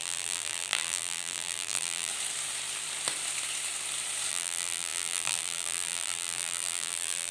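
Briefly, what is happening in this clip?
Sauce-coated chicken pieces sizzling steadily on a hot, flat non-stick griddle pan, with scattered small spitting crackles.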